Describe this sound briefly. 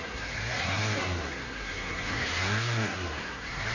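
Engine sounds dubbed over toy vehicles.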